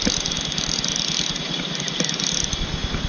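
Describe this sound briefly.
A light spinning reel being cranked in several short bursts, its gears whirring as a hooked fish is reeled in.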